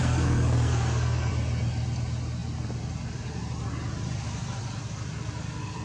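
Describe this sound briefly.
A motor vehicle's engine passing.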